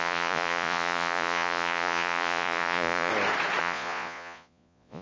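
Snooker arena audience applauding, with a voice briefly heard about three seconds in. The applause fades and stops abruptly just before the end, followed by a single short click.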